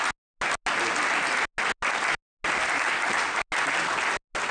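Audience applauding at the end of a speech, the sound cutting out in several brief gaps.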